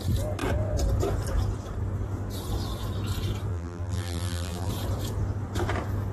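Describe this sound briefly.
Water poured from a plastic dipper onto garden soil, splashing and trickling in three separate pours.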